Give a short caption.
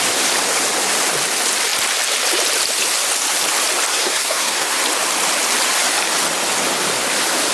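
Sea surf.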